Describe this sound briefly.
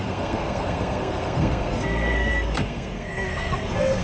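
Truck and car engines running in a parking lot, a steady low rumble.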